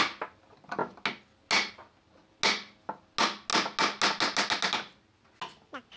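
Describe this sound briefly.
Hammer striking a wooden block held against a table leg, driving the apron rail's joint home: separate sharp blows.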